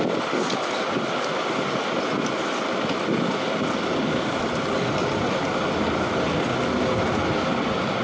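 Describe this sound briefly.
Outdoor ballpark ambience: a steady wash of wind on the microphone and distant background noise.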